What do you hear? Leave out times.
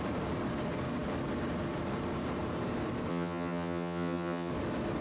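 A vehicle driving at a steady cruising speed: the engine runs evenly under loud road and wind noise, with no change in pitch.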